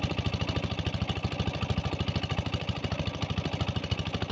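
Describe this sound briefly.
Pump engines of a small land tin-mining operation running steadily, with water jets spraying onto sand and slurry.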